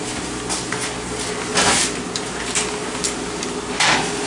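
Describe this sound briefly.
Oven door and rack being worked as a foil pan is slid into the oven: a few clunks and scrapes.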